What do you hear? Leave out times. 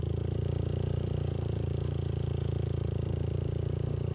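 Motorcycle engine running steadily while riding along a road.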